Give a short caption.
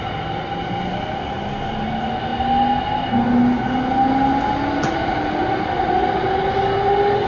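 JR E231 series 800 electric train pulling away and picking up speed, its VVVF inverter traction motors giving a whine that climbs steadily in pitch over a steady higher tone.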